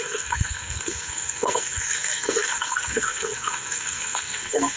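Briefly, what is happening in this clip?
Small splashes and knife clicks as pumpkin pieces are peeled by hand and dropped into a basin of water, over a steady faint hiss.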